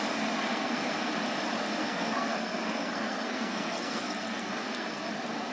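Boeing 777-300ER's GE90 turbofan engines running at taxi power: a steady jet rush with a faint high whine, easing slightly as the airliner taxis away.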